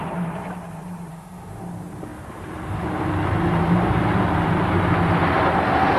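Ford Granada estate car's engine running as the car moves off and drives toward the listener, getting steadily louder from about two and a half seconds in.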